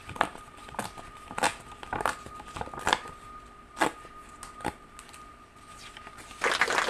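Perforated side edges of a paper mailer being torn off: a string of short rips and clicks. From about six and a half seconds in, a louder continuous paper rustling and crinkling as the sheet is opened out.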